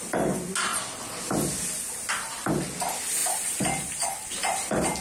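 Metal pestle pounding baked baati in a metal pot to crush them into malida (churma): a run of sharp metallic strikes, about eight of them at uneven spacing, each ringing briefly.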